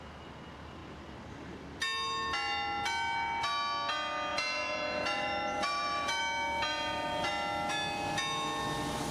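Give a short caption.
Road traffic runs steadily.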